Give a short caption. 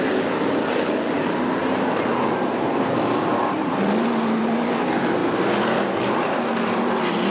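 A field of supermodified speedway cars' V8 engines running hard at racing speed: a loud, steady wall of engine noise, with engine pitches bending up and down as cars pass and lift for the turns.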